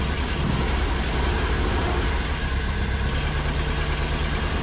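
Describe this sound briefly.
1973 Pinzgauer's air-cooled flat-four petrol engine running steadily and evenly, cold, on its new fuel pump after about three years without running.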